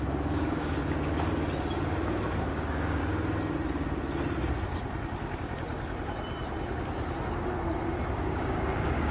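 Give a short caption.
Jet engines of an IndiGo Airbus A320-family airliner moving along the runway.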